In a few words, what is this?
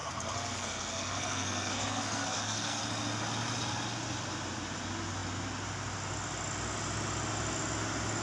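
truck engine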